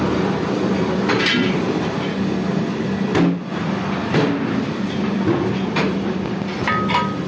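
Metal lathe running with a steady hum as it spins a steel truck wheel rim, with several sharp metal clanks and knocks, one ringing briefly near the end.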